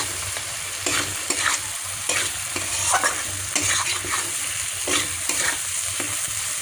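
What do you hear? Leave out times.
Masala sizzling in oil in a kadai while a spatula stirs and scrapes the pan, with frequent short scrapes and taps over a steady hiss.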